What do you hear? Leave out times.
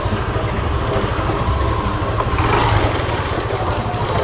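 Small motorcycle engine running steadily at low speed, heard from the rider's seat.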